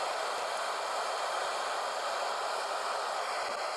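A steady, even hiss that starts abruptly just before and holds level throughout, with no hammer blows standing out.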